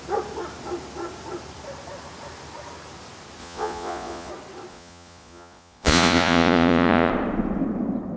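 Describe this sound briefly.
A dog barking faintly several times over a steady background hiss.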